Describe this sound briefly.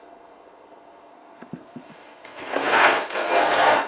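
Hotpoint Ultima WT960 washing machine drum turning during a 95°C boil-wash, still heating.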